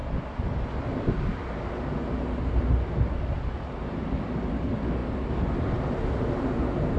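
Wind buffeting the microphone over the steady wash of small waves breaking in the surf.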